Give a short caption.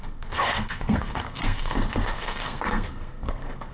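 Plastic wrapping crinkling and tearing, with a cardboard trading-card box handled and opened, as a 2023 Topps Tier One baseball box is unsealed.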